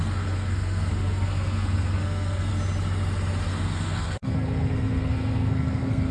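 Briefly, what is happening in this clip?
Farm diesel machinery running steadily: a John Deere tractor with a grain cart augering corn into a semi trailer.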